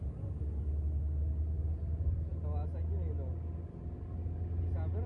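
Motor vehicle engine running steadily while driving along a road, heard from inside the vehicle as a low, constant drone. Voices speak briefly about halfway through and again near the end.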